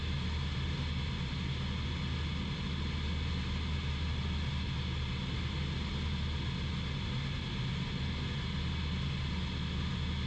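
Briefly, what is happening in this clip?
SportCruiser light aircraft in cruise flight: its Rotax 912 flat-four engine and propeller running with a steady, unchanging drone.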